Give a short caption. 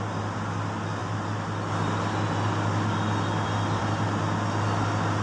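Stick (arc) welding on a steel hand-trolley frame.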